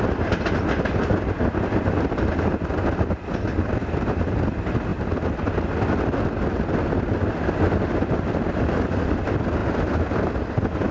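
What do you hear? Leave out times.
VT614 diesel multiple unit running along the line: a steady engine drone with the rumble of wheels on the rails.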